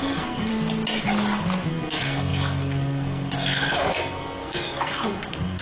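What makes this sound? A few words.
stirring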